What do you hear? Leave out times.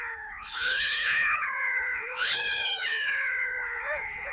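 A boy imitating a cat fight with his voice: loud, wavering caterwauling yowls in three swells, the last one drawn out and slowly falling in pitch.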